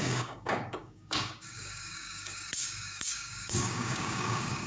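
Sounds from a frying pan on the stovetop: a steady hiss, two knocks about a second in, then three sharp clicks about half a second apart.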